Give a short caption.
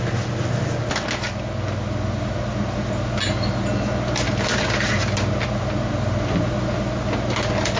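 Tongs and shredded cabbage clicking and rustling against stainless steel bowls and a plastic bag, in short scattered bursts, over a steady low hum.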